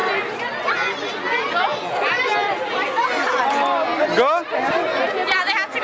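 Many children's voices talking and calling out over one another in a continuous babble of chatter, with a brief knock a little over four seconds in.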